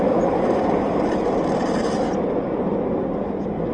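Coal-fired 7.25 inch gauge miniature steam locomotive and riding car running along the track: a steady, dense rumble of the train on the move. A fainter hiss above it cuts off a little past halfway.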